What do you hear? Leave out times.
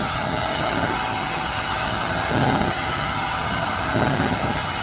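Proctor Silex electric hand mixer running steadily, its beaters whipping a thick cream mixture in a glass bowl, with a few short knocks scattered through.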